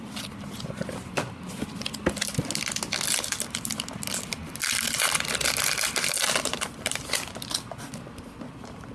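Upper Deck hockey card pack wrapper being torn open and crinkled by hand, with scattered crackling that builds to a loud stretch of crinkling about halfway through, then dies down.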